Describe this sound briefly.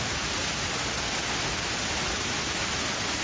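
Waterfall water rushing down rock: a steady, even hiss.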